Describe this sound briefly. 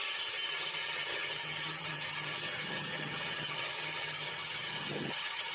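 A power tool running steadily while wood is worked.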